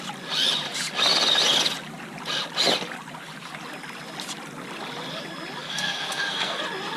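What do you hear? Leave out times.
Shallow creek water rippling over rocks, with a Traxxas TRX-4 RC crawler truck driving through it: a faint whine from its electric motor and scattered splashes and knocks as its tyres work over the rocks and roots.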